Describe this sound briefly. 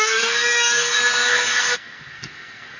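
INGCO laminate trimmer (a small 500 W router) switched on and running at high speed. Its whine sags and wavers in pitch as the bit cuts into the pine.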